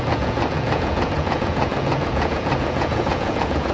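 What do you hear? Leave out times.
Brother 700E domestic embroidery machine running steadily, its needle stitching at a fast, even rate.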